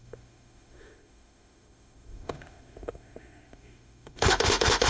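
An airsoft gun firing a rapid burst of shots, starting near the end after a few seconds of faint scattered clicks.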